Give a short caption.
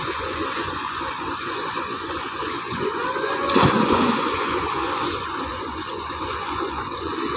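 Tubewell outlet pipe gushing a steady jet of water into a concrete tank, a continuous rushing and churning, with splashing from swimmers in the water.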